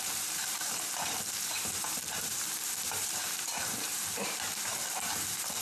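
Chopped onions sizzling in hot oil in an aluminium kadhai, salted and browning, while a spatula stirs them, scraping and knocking against the pan at irregular moments.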